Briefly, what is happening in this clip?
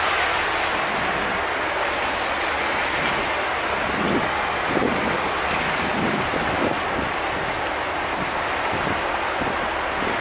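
Steady drone of the tanker Sydstraum passing close by.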